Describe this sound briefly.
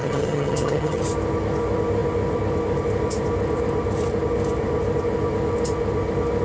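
Diesel locomotive engine running steadily as heard in the cab.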